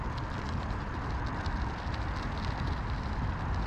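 Wind rumbling on the microphone of a moving e-bike, with steady tyre and road noise and faint irregular ticking.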